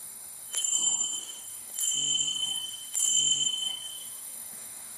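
The small metal overflow bell of a Monroe model K mechanical calculator, struck three times a little over a second apart, each strike ringing out and fading. This bell warns that the machine's register has overflowed.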